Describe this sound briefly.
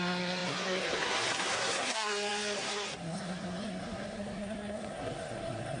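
Toyota GR Yaris Rally1 car's 1.6-litre turbocharged four-cylinder engine at full speed, its note stepping and sliding in pitch through gear changes as it passes.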